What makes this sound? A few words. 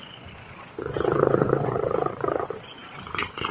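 cat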